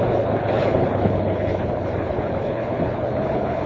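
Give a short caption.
Onboard riding noise of a Kawasaki Versys motorcycle at road speed: wind rush over the camera microphone with the engine and tyre noise underneath.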